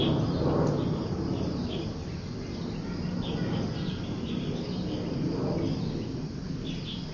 in the morning, The sound of the aircraft, Bird cry